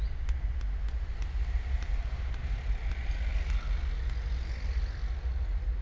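A vehicle engine running steadily, heard as a low rumble, with faint irregular ticking over it.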